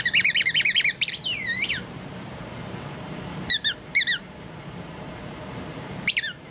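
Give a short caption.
A dog's squeaky toy being chewed.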